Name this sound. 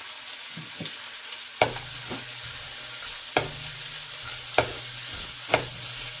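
frying food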